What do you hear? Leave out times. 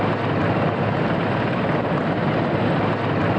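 Sikorsky CH-53 heavy helicopter hovering low over the sea, its six-blade main rotor and turbine engines making a steady, dense noise.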